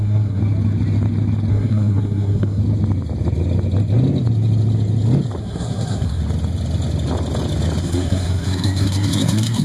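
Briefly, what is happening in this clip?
Deep, loud V8 engines of a modified Camaro and a hot rod coupe running at a lumpy idle as they roll slowly.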